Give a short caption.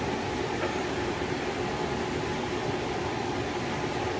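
KS-FE55S twin-head HDPE blown film extrusion line running: a steady, even mechanical noise with a few constant tones in it, from the drive motors, blowers and film winders all working at once.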